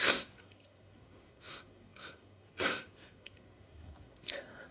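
A woman crying quietly with her face in her hands: about five short, sharp sniffs and sobbing breaths, the strongest just after the start and about three seconds in.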